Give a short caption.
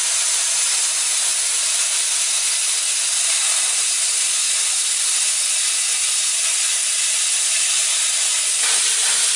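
Plasma cutter hissing steadily as its arc cuts through rusted sheet steel.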